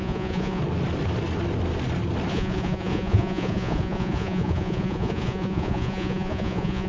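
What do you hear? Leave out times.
Class 03 diesel shunter's Gardner eight-cylinder diesel engine running steadily as the locomotive travels along the line, an even low drone with no change in pitch.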